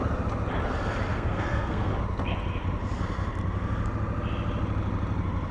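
Motorcycle engine idling steadily with an even low rumble, the bike pulled in and stopped.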